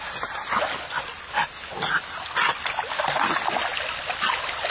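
Labrador puppies whining and yelping in short, irregular bursts, over light splashing from a dog paddling in the water.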